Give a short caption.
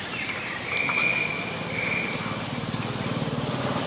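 Infant macaque crying.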